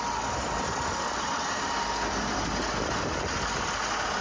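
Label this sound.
dump truck engine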